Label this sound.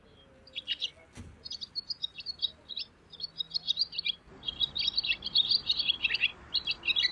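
songbird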